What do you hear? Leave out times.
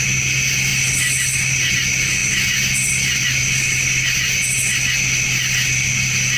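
A steady outdoor chorus of insects chirring in two high bands, with a steady low hum beneath it. A few brief, higher hisses come and go through it.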